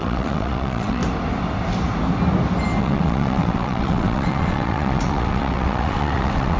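Metro train running through a tunnel, heard from inside the passenger car: a steady low rumble of wheels and track with a few faint clicks. It grows a little louder about two seconds in.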